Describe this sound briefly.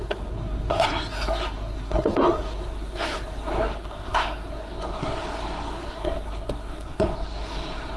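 Squeegee scraping water-based ink across a screen-print mesh.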